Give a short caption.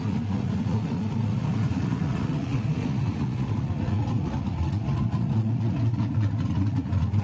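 V8 engine running through an open 3-inch catted X-pipe with no mufflers: a loud, steady idle.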